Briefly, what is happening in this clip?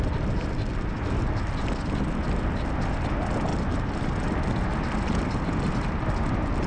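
Wind rushing over the camera microphone while riding an electric bicycle, a steady rush that is heaviest in the deep end, with the bike's rolling noise mixed in.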